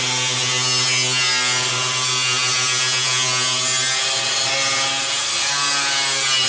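A handheld power tool running loudly at a steady high speed, a whirring motor tone over a hiss. It switches on abruptly.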